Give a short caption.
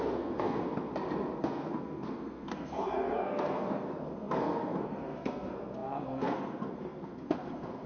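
Tennis balls struck by rackets and bouncing on an indoor hard court during a doubles rally.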